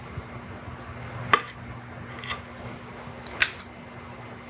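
Stainless steel squeeze-handle cookie scoop clicking as it releases dough onto a baking sheet: three sharp metallic clicks about a second apart, the middle one fainter.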